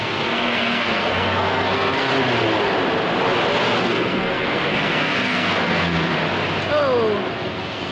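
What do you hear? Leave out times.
Heavy city street traffic: many car engines running and passing in a dense, shifting din.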